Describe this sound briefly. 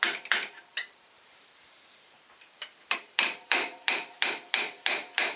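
Hammer blows on the splined end of a Yamaha G29 golf cart's steel rear axle shaft, each with a short metallic ring. A quick group of about five blows comes first.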